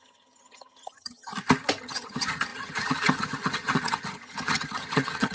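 Crinkly paper rustling with many sharp clicks, starting about one and a half seconds in and stopping suddenly near the end: a burger's paper wrapper being opened, and ice in a plastic cup of iced coffee being stirred with a straw.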